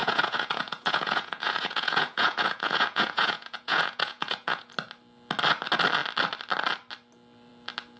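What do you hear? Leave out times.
Philco tube radio's speaker putting out bursts of scratchy static and crackle over a steady mains hum, coming and going as the tubes are wiggled in their sockets. The noise is a sign of poor contact, which the restorer puts down to corroded pins on the 7A8 loctal tube or a bad socket.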